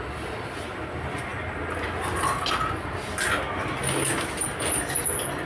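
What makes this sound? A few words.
movement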